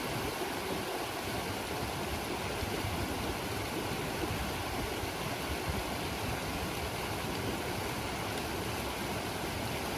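A fast mountain river rushing over rocks, a steady, even noise of running water.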